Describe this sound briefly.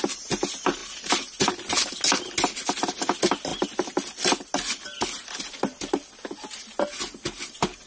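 Wooden pestle pounding small green fruits in a stainless steel pot, each stroke a dull knock.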